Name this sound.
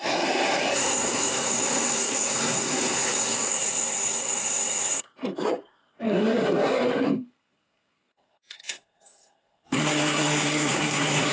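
lathe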